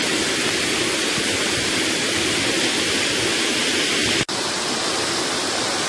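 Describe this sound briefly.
Mountain waterfall pouring over a rock face and splashing, a steady rushing; it is carrying more water than usual after morning rain.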